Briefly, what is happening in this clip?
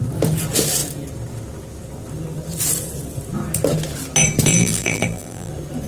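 Metal kitchen utensils clinking: a few soft scrapes.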